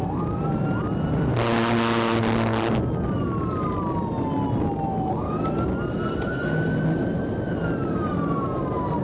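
Police car siren wailing, its pitch sliding slowly down and then quickly back up, over steady engine and road noise. About one and a half seconds in, a loud horn blast cuts in for over a second.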